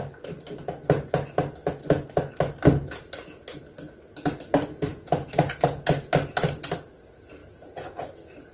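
Wire whisk beating eggs into a cream custard in a metal saucepan, clicking against the pan about four to five times a second. The whisking breaks off briefly a little after two seconds in, picks up again, and stops for good about three quarters of the way through.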